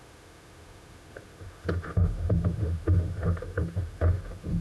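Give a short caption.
Irregular knocks and bumps on the plastic hull of a Hobie Outback kayak, with water lapping at the hull.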